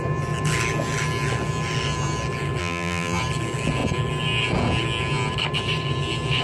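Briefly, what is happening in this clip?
Small battery-powered pet nail grinder running with a steady high hum as it files an African grey parrot's claws. Its note dips briefly under load.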